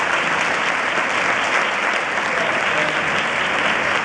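Theatre audience applauding steadily: a dense, even mass of many hand claps.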